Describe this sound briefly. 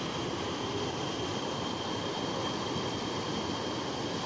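Rocky mountain stream rushing over boulders and a small waterfall: a steady, unbroken sound of white water.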